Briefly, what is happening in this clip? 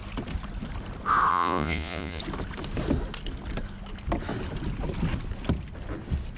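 Wind buffeting the microphone on a fishing kayak, with water slapping against the hull and scattered knocks and clicks of gear being handled.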